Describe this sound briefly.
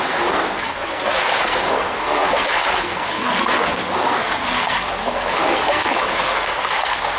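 Water lapping and splashing, with irregular small splashes and trickling over a steady wash.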